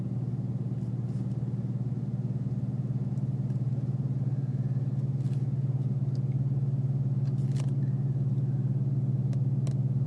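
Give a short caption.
A steady low hum, even throughout, with a few faint short clicks and taps while nail polish is brushed on and the bottle is handled.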